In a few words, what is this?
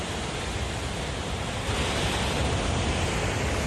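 waterfall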